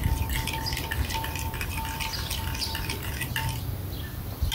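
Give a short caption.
A metal spoon clinking against a glass bowl as it stirs.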